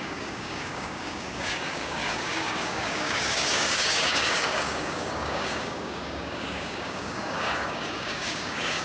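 Radio-controlled Feibao Mirage model jet flying past overhead, its engine noise a steady rush that swells to a peak about halfway through and then eases.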